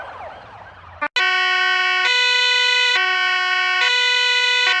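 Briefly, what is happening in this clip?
Ambulance siren in a fast yelp.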